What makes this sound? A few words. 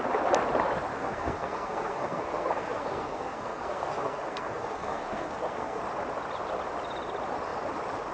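river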